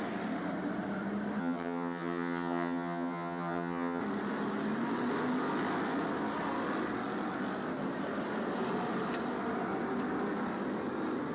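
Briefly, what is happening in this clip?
BriSCA F1 stock cars racing: many V8 engines running together in a steady, loud din, with single engines rising and falling in pitch as cars pass.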